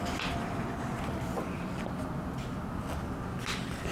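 Pages of a large art book being turned by hand: two sharp paper flicks, one about half a second in and one near the end, with a fainter tick in between.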